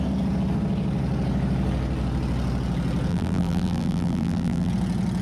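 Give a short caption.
Harley-Davidson 103 cubic inch Twin Cam V-twin idling steadily through Vance & Hines Big Shots dual exhaust with the stock V&H baffles still in, just after starting.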